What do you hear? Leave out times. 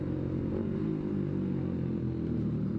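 Suzuki motorcycle engine running under way at low speed, its note dipping and rising slightly with the throttle.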